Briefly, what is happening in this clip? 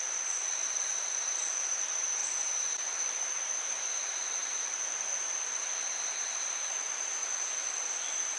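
Steady high-pitched chorus of tropical forest insects.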